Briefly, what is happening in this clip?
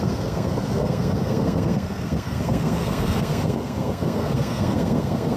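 Wind buffeting the microphone, a loud, rough, steady rumble that rises and falls a little in gusts.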